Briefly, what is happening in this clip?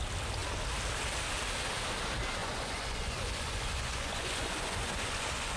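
Wind buffeting the microphone over small waves washing onto a sandy shore.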